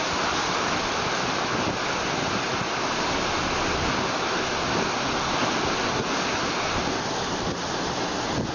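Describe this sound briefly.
Gusty tropical-storm wind buffeting the microphone, mixed with choppy waves breaking and splashing against shoreline rocks: a steady, dense rush of noise with no let-up.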